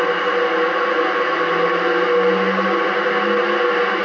West Loop, Chicago, IL, USA - sign in union park
Two contact mics connected to sign in union park
8 November